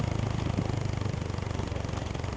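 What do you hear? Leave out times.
Honda CB350 H'ness's air-cooled single-cylinder engine and exhaust running on the road. The engine note swells and eases as the throttle is worked.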